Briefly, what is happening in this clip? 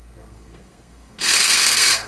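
Handling noise on a clip-on microphone worn on a robe as the wearer moves.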